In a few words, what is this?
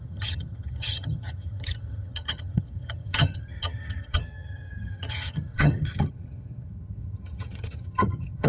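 brake drum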